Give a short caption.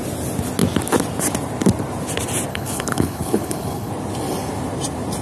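Hands working minced garlic in an oil marinade in an enamel basin.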